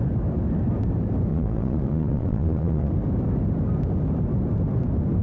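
Rocket engines at liftoff: a loud, steady, low rumbling roar.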